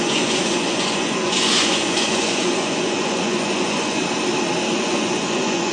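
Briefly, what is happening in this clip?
Pet grooming dryer blowing a steady stream of air through its hose.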